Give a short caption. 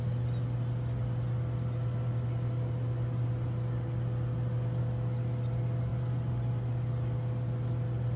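A steady low mechanical hum, with a few faint, brief high bird chirps now and then.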